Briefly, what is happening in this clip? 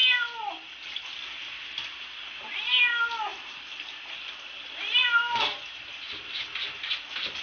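Domestic cat meowing in a bathtub: four long, falling meows.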